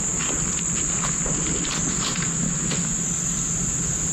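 Steady high-pitched drone of insects in the woods, with a few faint crackles scattered through it from footsteps in the leaf litter.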